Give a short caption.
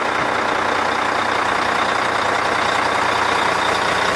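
Volvo FM12 truck's 12-litre six-cylinder diesel idling steadily.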